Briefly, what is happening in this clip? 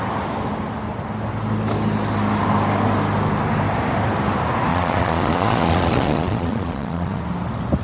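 Road traffic on a bridge: cars driving past one after another on the carriageway just beyond the walkway railing.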